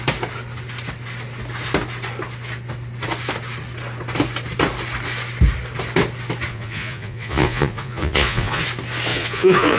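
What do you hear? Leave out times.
Boxing gloves landing on bodies and headgear and feet moving on foam floor mats during sparring: irregular sharp knocks.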